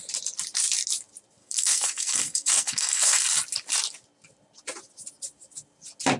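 Foil wrapper of a 2014 Donruss baseball card pack being torn open and crinkled in the hands, loudest from about one and a half to four seconds in. After that come lighter clicks and rustles as the cards are fanned out.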